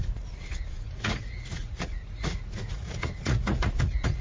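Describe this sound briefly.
A mat of thin wooden sticks tied with string clattering and clicking as it is laid on a bed frame and pressed down by hand, giving irregular sharp clicks over a steady low rumble.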